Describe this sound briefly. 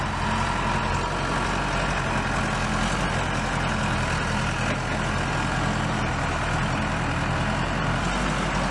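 Case 580L backhoe's four-cylinder diesel engine running steadily.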